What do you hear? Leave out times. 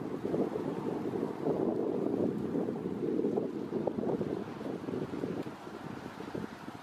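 Wind buffeting the microphone in uneven gusts, a low rumbling rush that swells and dips throughout.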